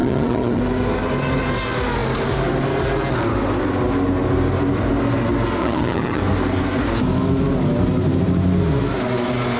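Racing motorcycle engines running in the pit lane, their pitch rising and falling throughout.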